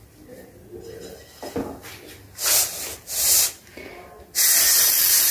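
Dry-roasted lentils pouring and sliding out of an aluminium kadai onto a steel plate: a rustling, hiss-like rush that starts about four seconds in and is the loudest sound. Before it come two short rustles of the grains shifting in the tilted pan.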